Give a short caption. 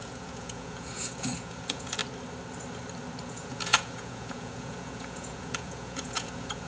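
Close-miked mukbang eating sounds: scattered wet mouth clicks and smacks as chicken from a spicy braised stew is eaten off the bone by hand.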